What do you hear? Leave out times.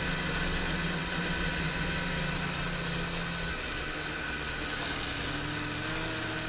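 Snowmobile engine running under way on a trail, its pitch rising and easing a little as the throttle changes, with wind noise.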